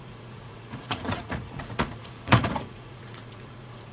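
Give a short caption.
Handling clatter of metal trolling-motor parts and tools as the brush end is fitted back onto the armature.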